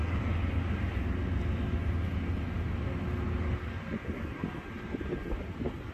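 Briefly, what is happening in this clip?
Train passing.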